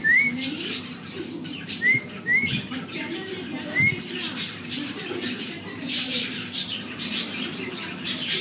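Indian ringneck parakeet giving five short rising chirps in the first half, then scratchy rustling strokes as it preens its feathers.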